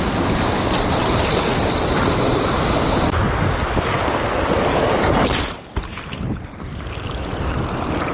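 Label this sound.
ocean surf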